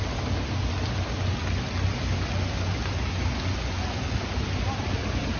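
Steady tropical-storm rain falling on pavement, lawns and parked cars, an even hiss with a constant low rumble underneath.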